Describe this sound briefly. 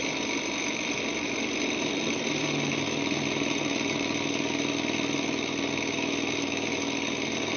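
Small dual-piston Stirling engine with a propeller running steadily on its alcohol-burner flame, a constant mechanical whir of pistons and spinning propeller. It is running consistently but below its top speed.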